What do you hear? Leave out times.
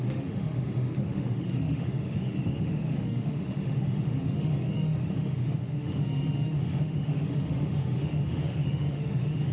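A diesel-hauled passenger train heard from inside a coach as it rolls along the track: a loud, steady running noise of wheels, rails and the D445 diesel locomotive ahead.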